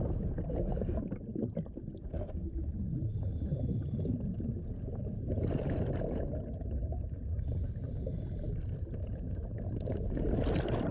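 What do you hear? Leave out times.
A diver's scuba breathing heard underwater.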